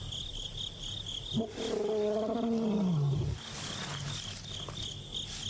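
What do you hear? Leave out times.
Male lion roaring.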